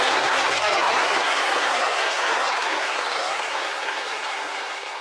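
Swift, shallow creek water rushing in a steady hiss that slowly fades away.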